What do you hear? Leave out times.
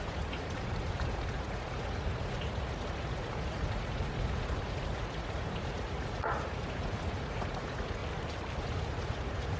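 Steady hiss of rain.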